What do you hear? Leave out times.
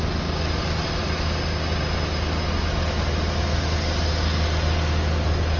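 ESCO PM III 1530 abrasive-wire CNC profile saw running as it cuts a dense polyisocyanurate (PIR) foam block: a steady machine hum with a low drone and a few steady tones.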